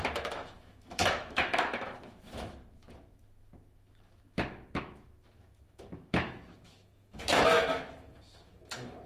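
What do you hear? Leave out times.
Table-football (foosball) table in play: irregular sharp knocks and thunks as the ball is struck by the rod figures and hits the table.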